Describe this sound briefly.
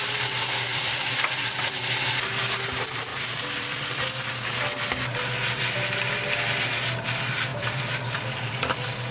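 Sweet-and-sour sauce sizzling loudly in a hot frying pan as stir-fried vegetables and chicken are stirred and tossed while the sauce reduces, with scattered light clicks and knocks.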